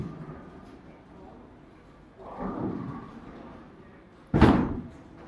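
Heavy bowling ball being turned and set on a ball surface scanner: a faint rubbing partway through, then a single thud about three-quarters of the way in.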